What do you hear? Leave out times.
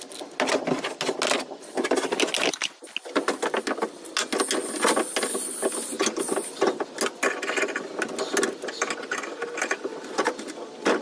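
Irregular metallic clinks and knocks of scrap brass-and-copper TXV parts and hand pliers being handled and worked on a wooden bench, with small rattles between.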